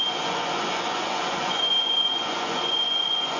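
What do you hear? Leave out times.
MAP gas torch flame hissing steadily while a smoke alarm beeps over it.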